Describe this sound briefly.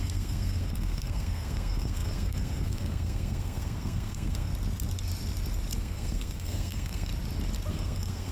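Wood fire burning in a fire stand: irregular sharp crackles and pops over a low, steady rumble.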